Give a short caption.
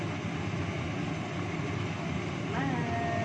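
Steady rushing of a lit gas stove burner under a wok of simmering soup.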